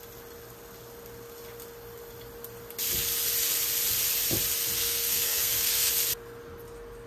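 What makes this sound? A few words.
food frying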